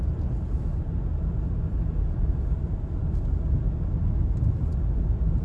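Car driving on a snow-covered road, heard from inside the cabin: a steady low rumble of tyre and engine noise.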